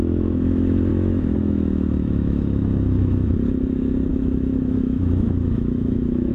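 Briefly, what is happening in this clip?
SWM SD 650 X single-cylinder dual-sport engine running steadily while riding at moderate speed, its pitch rising and falling gently with the throttle. Under it is the rough rattle of tyres on a dirt road.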